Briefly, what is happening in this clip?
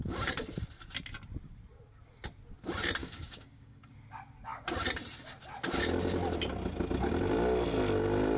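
3 hp Johnson two-stroke outboard motor starting: a few short rattles.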